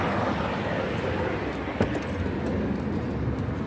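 Steady outdoor background rumble with a single sharp click about two seconds in.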